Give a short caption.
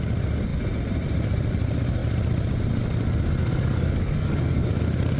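Harley-Davidson Shovelhead V-twin engine running steadily as the motorcycle is ridden along the road, a deep, even rumble.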